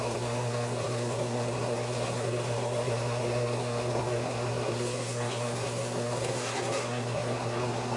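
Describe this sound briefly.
Sunfish pieces stir-fried in a wok over a gas wok stove: a steady, loud hum and hiss of the burner and frying.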